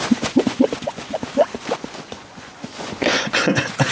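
A man laughing hard and nearly silently: short breathy gasps and squeaks, with louder laughs near the end.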